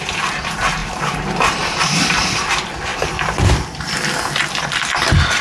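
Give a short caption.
Thick overnight-oats mixture (oats, protein powder, milk, chia seeds, yogurt) being stirred in a plastic tub: a continuous run of wet scraping and small clicks of the utensil against the tub.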